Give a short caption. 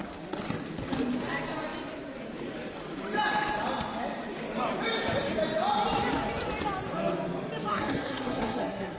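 Several voices talking in a large sports hall, with scattered dull thuds.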